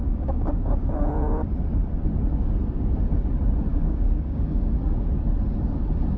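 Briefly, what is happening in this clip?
Steady low road and engine rumble inside the cabin of a moving van.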